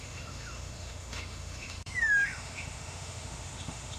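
Birds calling in rural outdoor ambience: a quick series of short falling chirps, then about two seconds in a single louder whistled call that rises and sweeps down. A steady high insect drone in the first half cuts off abruptly about two seconds in.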